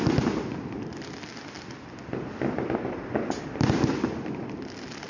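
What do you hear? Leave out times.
Fireworks and firecrackers going off.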